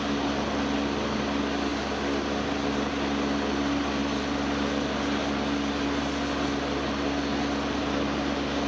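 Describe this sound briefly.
An Air Force AgustaWestland A109 helicopter running loud and steady on the ground before takeoff: an even turbine hum with rotor noise that holds the same pitch throughout.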